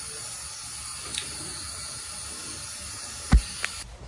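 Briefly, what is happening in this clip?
Steady hiss.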